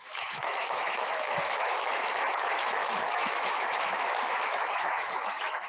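Audience applauding, swelling in the first second, holding steady, then tapering off near the end.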